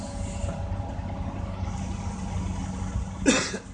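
Heavy diesel engines of an excavator and a dump truck running steadily with a low rumble. There is one sudden loud bang about three and a half seconds in, after which the rumble drops away.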